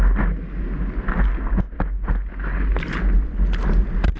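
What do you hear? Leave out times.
Wind buffeting a surfboard-mounted action camera's microphone, with a low rumble and the crackle of whitewater spray pelting the housing as the board rides a breaking wave.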